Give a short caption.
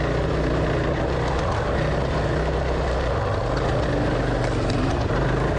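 A steady, loud engine drone that holds nearly the same pitch throughout, with no revving.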